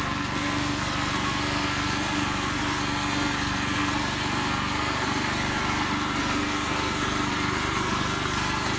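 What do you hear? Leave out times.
Honda snowblower's engine running steadily while it clears and throws snow.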